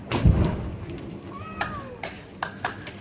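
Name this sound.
bang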